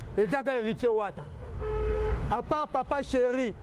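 A vehicle horn honks once, a steady note lasting under a second about two seconds in, over the low rumble of passing traffic.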